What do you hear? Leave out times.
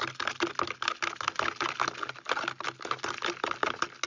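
A toothbrush rapidly stirring a foamy mix of OxiClean and laundry detergent in a clear plastic bowl. The brush knocks and scrapes against the bowl in a fast, continuous run of clicks, over a low steady hum.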